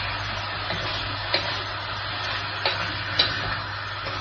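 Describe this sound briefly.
Pork sizzling quietly in a wok while a wooden spatula stirs it, scraping and knocking sharply against the pan a few times.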